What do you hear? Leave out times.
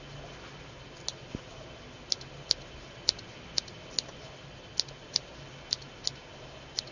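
Small scissors snipping stray wool fibres off a needle-felted figure.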